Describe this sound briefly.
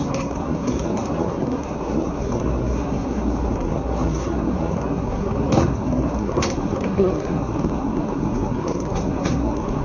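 Steady low machine hum in the kitchen, with a few light clicks and knocks from a knife and fish being handled on a cutting board.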